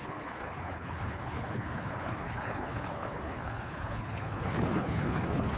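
Wind buffeting the microphone on a moving open pedal surrey, over the rolling of the surrey on the paved path. It gets louder about four and a half seconds in.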